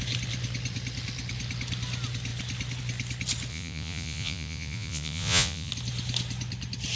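An engine running steadily with a low drone and a fast, even throb. About five seconds in there is a brief rustle and snap of leafy plants as turnips are pulled up by hand.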